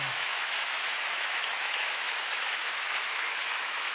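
A large congregation applauding, a dense, even clapping that holds steady throughout.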